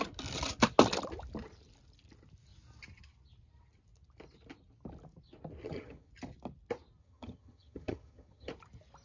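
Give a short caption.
A plastic toy monster truck handled in a plastic tub of water: water splashing and sloshing in bursts.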